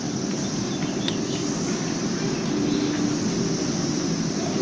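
Steady, high-pitched drone of insects in the street trees over a low hum of street traffic, with one sharp click about a second in.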